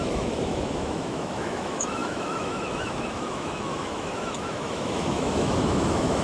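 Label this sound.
surf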